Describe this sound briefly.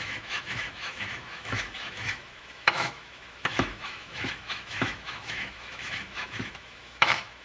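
Kitchen knife dicing green and red bell peppers on a cutting board, the blade rocked and walked back and forth over the pieces: irregular knocks of the blade on the board, with scraping between them.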